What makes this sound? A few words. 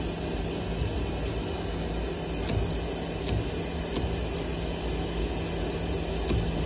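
background noise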